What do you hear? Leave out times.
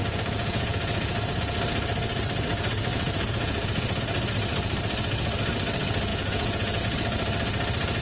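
Auto-rickshaw engine running at a steady, unchanging pitch as the vehicle drives along, heard from inside the driver's cab.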